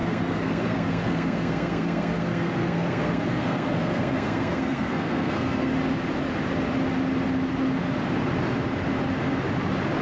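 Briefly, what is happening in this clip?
A TRA E200-class (GE E42C) electric locomotive hauling a Chu-Kuang Express train pulls out of an underground station platform.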